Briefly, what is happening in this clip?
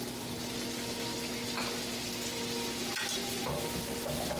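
Pork and vegetables sizzling gently in a nonstick wok over a steady low hum.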